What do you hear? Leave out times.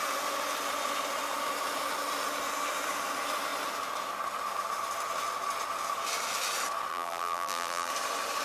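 Bandsaw cutting through an aluminium sheet.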